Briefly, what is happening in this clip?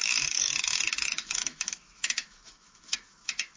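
Propain Tyee mountain bike's drivetrain turned by hand: rapid ratcheting clicks of the rear freehub with the chain running over the cassette and derailleur.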